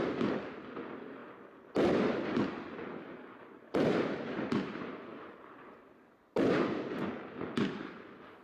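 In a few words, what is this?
fireworks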